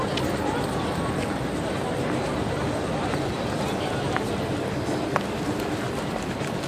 Alexanderplatz, Berlin, Deutschland - Berlin. Alexanderplatz – Berolina-Haus
Standort: Vor dem Berolina-Haus, Blick Richtung Weltzeituhr (Südost).
Kurzbeschreibung: Trams, Passanten, Verkehrsrauschen, in der Ferne S- und Regionalbahnen, Straßenmusiker.
Field Recording für die Publikation von Gerhard Paul, Ralph Schock (Hg.) (2013): Sound des Jahrhunderts. Geräusche, Töne, Stimmen - 1889 bis heute (Buch, DVD). Bonn: Bundeszentrale für politische Bildung. ISBN: 978-3-8389-7096-7
Berlin, Germany